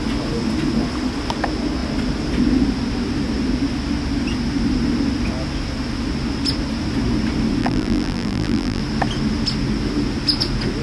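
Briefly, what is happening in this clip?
A young red squirrel scolding with short squeaks and chirps at irregular intervals, over a steady high-pitched hiss and a low outdoor rumble.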